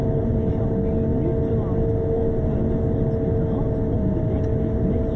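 Road sweeper driving along, its engine and machinery running with a steady low rumble and a constant hum on top.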